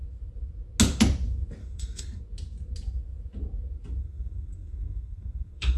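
Click-type torque wrench working the bolts of a VCT phaser held in a vise: a sharp double click about half a second in as the wrench reaches its set torque of about 16 N·m, then lighter ratchet ticks and metal clicks, and another sharp click near the end.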